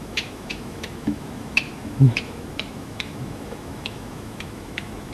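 A series of light, sharp clicks at irregular spacing, about two to three a second.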